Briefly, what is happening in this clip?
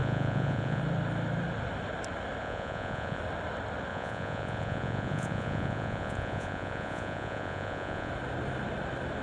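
Saab 340A's twin turboprop engines and propellers running as the aircraft taxis after landing.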